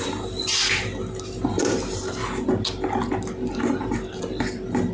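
A spoon stirring and scraping through a thick, wet mash of powdered puppy food and hot water in a bowl: irregular soft scrapes with a few sharper clinks.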